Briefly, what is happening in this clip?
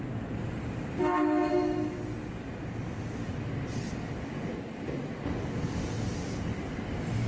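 KRL commuter electric trains at a station platform.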